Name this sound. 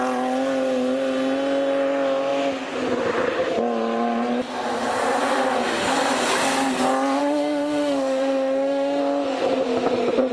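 car engine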